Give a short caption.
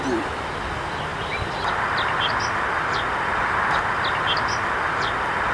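Outdoor ambience.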